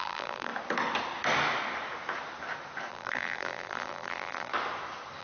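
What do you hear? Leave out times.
Light clicks and ticks from a cross-head screwdriver driving the door handle's retaining screw back into the edge of a car's rear door.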